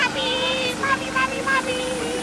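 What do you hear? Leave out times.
Wordless voice sounds that slide up and down in pitch in several short arcs, over a steady droning hum.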